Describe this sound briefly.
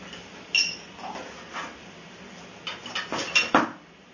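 Plastic Connect 4 counters clicking and clinking against the plastic game frame as a dog mouths one and drops it into a slot.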